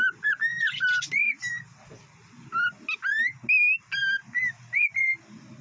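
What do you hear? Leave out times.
Cockatiel whistling and chirping.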